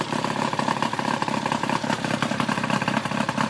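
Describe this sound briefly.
Johnson 55 hp Sea Horse two-stroke outboard running steadily with its cowling off, a fast even firing beat with no revving up or down.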